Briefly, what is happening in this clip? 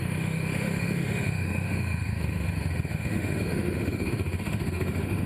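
Suzuki Raider 150 motorcycle engine running steadily at low revs, idling as the bike rolls in and stands at a fuel pump.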